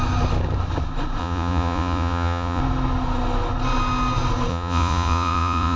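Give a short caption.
Triumph TR4 race car's four-cylinder engine at full racing speed, heard from inside the cockpit, climbing in pitch again and again as it pulls through the gears with a drop at each gear change.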